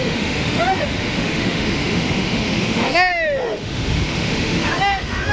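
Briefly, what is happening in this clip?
Cold lahar (volcanic mudflow from Semeru) rushing down the river channel, a loud steady noise of turbulent muddy water.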